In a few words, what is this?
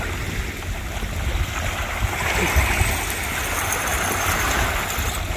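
ocean waves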